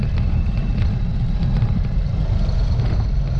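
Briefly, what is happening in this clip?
Ural sidecar motorcycle's air-cooled boxer-twin engine running steadily while under way.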